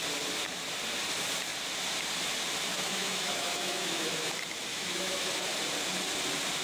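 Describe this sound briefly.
Coal-mine steam winding engine running: a loud, steady noise with no clear beat.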